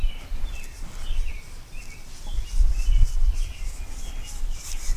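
Gloved hand patting and rubbing freshly seeded soil on a bare lawn patch, a soft rustling that grows busier near the end, over a fluctuating low rumble. Birds chirp repeatedly throughout.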